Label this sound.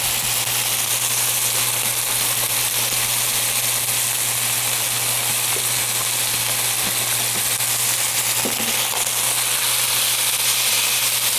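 frying meat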